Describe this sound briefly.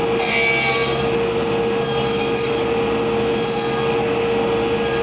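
Table saw running with an 8-inch dado blade, its flat-topped teeth cutting out the inside of a wooden bowl blank as the blank is turned by hand over the blade. A steady high whine, with scraping cutting noise that comes and goes as the wood turns.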